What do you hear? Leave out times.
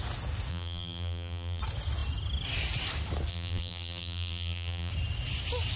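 Outdoor insect chorus.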